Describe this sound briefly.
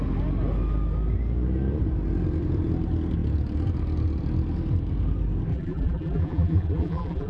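Sport motorcycle engine running at low revs while the bike rolls slowly.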